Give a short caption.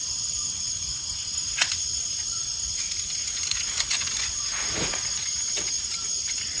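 Steady high-pitched chorus of forest insects.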